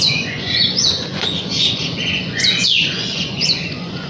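Birds chirping in the background: many short, quick falling chirps through the whole stretch, with one sharp click about one and a half seconds in.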